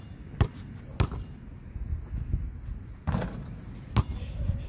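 A basketball bouncing hard several times, about six sharp, separate thuds at irregular intervals.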